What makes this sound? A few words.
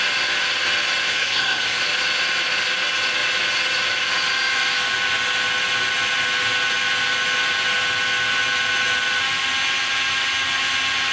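CNC spindle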